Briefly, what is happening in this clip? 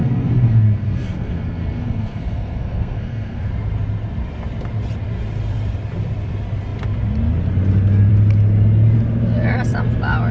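Car engine and road noise heard from inside the cabin while driving slowly, a low steady rumble with the engine hum rising and falling several times as the car speeds up and slows.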